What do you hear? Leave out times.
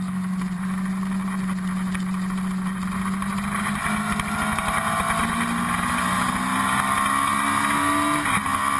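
Honda CBR1000RR's inline-four engine running hard on track, its pitch rising and falling slowly as the throttle changes.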